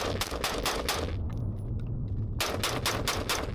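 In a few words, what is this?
rifle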